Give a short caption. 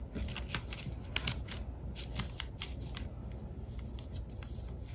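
Origami paper rustling and being creased by hand, with scattered sharp light taps and clicks of fingers and paper against the tabletop.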